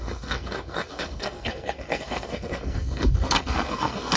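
Dry, ripe wheat stalks rustling and crackling in quick, irregular strokes as someone pushes through the standing wheat, with a low rumble that swells about three seconds in.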